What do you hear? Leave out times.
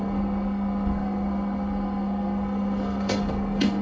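Steady electrical hum from running bench equipment, a low tone with evenly spaced overtones. A few light clicks and taps break in.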